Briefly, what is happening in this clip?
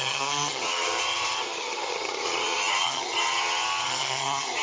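Stihl two-stroke chainsaw cutting through a neem log at high revs.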